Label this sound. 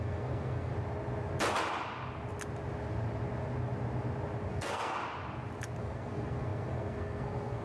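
revolver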